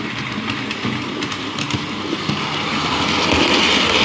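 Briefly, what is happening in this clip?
Model railway train running on the layout's track, a steady whirring and rolling of the wheels and motor.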